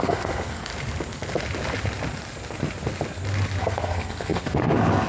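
Distant neighbourhood fireworks: scattered small firecracker pops and crackles, then one loud bang with an echoing tail near the end.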